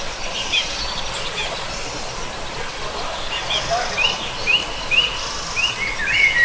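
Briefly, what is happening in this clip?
Several birds singing and chirping in a wild chorus: short calls and quick runs of repeated notes, some rising, scattered throughout over a steady background hiss.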